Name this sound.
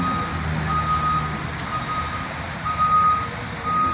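backup alarm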